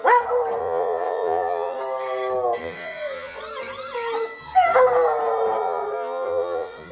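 Australian Shepherd howling: three long howls, each starting sharply and sliding slowly down in pitch, with short wavering notes between the first two.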